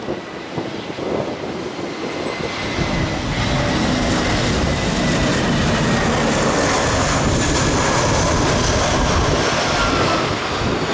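Boeing 737 BBJ's CFM56 jet engines running as the aircraft rolls along the runway after landing: a steady rush with a high whine that falls slightly in pitch. It swells to its loudest in the middle and eases near the end.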